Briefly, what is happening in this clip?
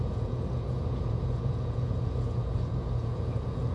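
Steady low mechanical hum with a hiss.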